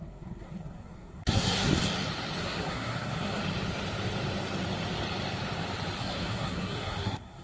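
Vehicle engine running with a low steady hum. A little over half a second in it gives way abruptly to a louder engine and street noise, which cuts off abruptly near the end.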